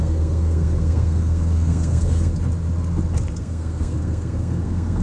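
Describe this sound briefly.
Cabin noise of a moving car: a steady low rumble of engine and tyres on the road, heard from inside.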